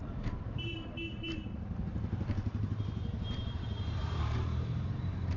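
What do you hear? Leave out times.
Yamaha R15's single-cylinder engine running steadily as the bike rolls through street traffic, with vehicle horns beeping several times.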